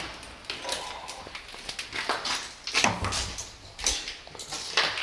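Footsteps scuffing and crunching over a debris-strewn floor, an irregular run of short crunches and scrapes with no steady rhythm.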